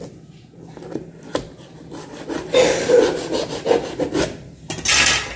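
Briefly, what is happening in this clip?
A parcel being unpacked by hand: irregular rubbing and scraping of packaging.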